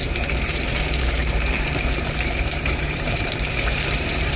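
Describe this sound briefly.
Floured chicken pieces deep-frying in hot oil in a pan: a steady sizzle full of fine, constant crackling.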